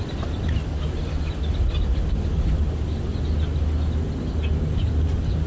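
Open-marsh ambience: faint, scattered short bird chirps over a steady low wind rumble on the microphone, with a thin steady high tone that stops about two-thirds of the way through.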